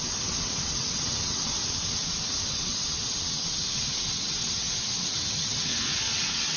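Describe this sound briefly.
Abrasive belt sanding machine grinding a spinning stainless steel barrel to a sun-ray finish.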